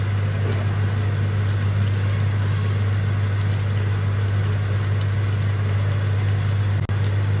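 A pot of chicken qorma simmering on a low flame, heard as a faint even hiss under a steady low hum. The sound cuts out for an instant about seven seconds in.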